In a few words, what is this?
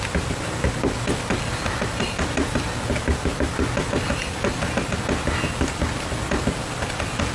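ink pad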